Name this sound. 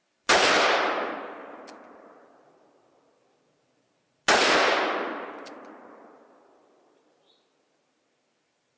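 revolver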